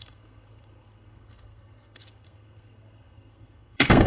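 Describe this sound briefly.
A British shorthair cat coming down wooden stairs, a few faint ticks of its paws and claws on the treads over a steady low hum.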